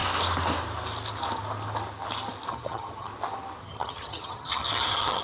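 Wet, sticky sounds of a bare hand gathering oily Aceh-style fried noodles and stuffing a handful into the mouth, with chewing; the loudest wet rustle comes near the end.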